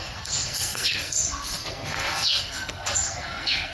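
Small birds chirping, a few short high calls spread over a few seconds, against a faint outdoor background.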